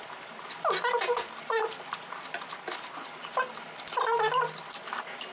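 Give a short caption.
Eating sounds: fingers working rice on foil and a spoon in a bowl, giving scattered small clicks, with four short high-pitched calls, some dipping in pitch.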